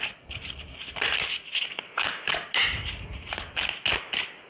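A deck of oracle cards being shuffled by hand: the cards slap and slide against each other in a string of irregular snaps with soft rustling between them.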